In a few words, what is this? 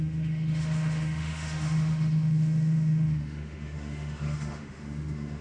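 jet ski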